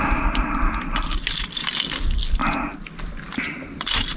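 Metal clinking and jangling of fishing pliers against a lure's hooks as a hook is worked loose from a piranha, with a short rasping noise in the first second.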